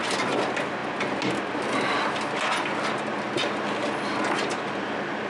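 Thick power-supply cables rustling and scraping as they are pulled through the back of a PC case, with scattered light clicks and knocks about once a second.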